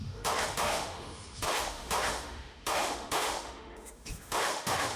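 Smith & Wesson Equalizer 9mm pistol fired about nine times, mostly in quick pairs about half a second apart, each shot with a ringing tail.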